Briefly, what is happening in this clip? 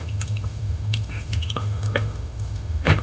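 Close-miked chewing and crunching of breaded cheese pork cutlet and curry rice, with scattered sharp clicks of a metal spoon in the plastic bowl, over a steady low hum.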